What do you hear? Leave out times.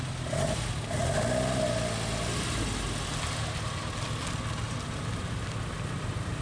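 A car engine running steadily close by with a low, even rumble.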